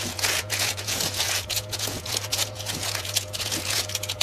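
Baking paper crinkling and rustling as it is folded in pleats and pressed against a stainless steel cake ring, in soft, irregular crackles over a low steady hum.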